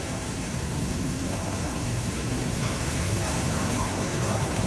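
Food sizzling and hissing on a hot teppanyaki griddle as the chef works it with a metal spatula, with a sharp clack of the spatula on the steel plate near the end. Restaurant chatter runs underneath.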